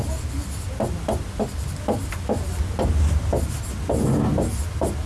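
Stylus tapping and scratching on a pen tablet as numbers are handwritten: a string of irregular light clicks, roughly two or three a second, with a short scratchy stroke a little past the middle. A steady low hum underneath.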